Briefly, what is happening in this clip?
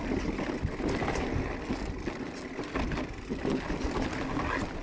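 Mountain bike riding over slickrock and dirt trail: wind buffeting the handlebar camera's microphone, with tyre noise and the knocks and rattle of the bike over the rock.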